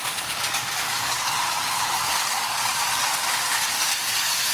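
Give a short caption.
Marx tinplate O-gauge electric toy trains running on three-rail tin track: a steady whirring rattle of the small motors and wheels, over a low steady hum.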